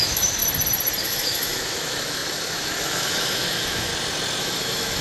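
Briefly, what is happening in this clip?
Road traffic noise: steady engine and tyre noise from cars and motorcycles moving together, with a low rumble.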